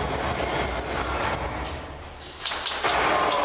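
Airsoft gunfire: a quick string of sharp cracks about two and a half seconds in, over a steady low rumble.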